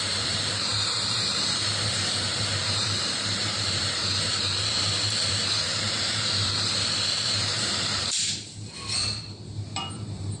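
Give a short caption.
Small butane torch burning with a steady hiss as it heats solder-seal connectors, melting the solder inside and shrinking the sleeves.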